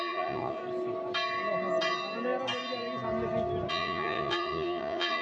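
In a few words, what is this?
temple bell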